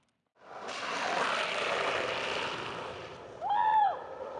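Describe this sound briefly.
Longboard wheels rolling and sliding over asphalt, a loud hiss that fades away and cuts off.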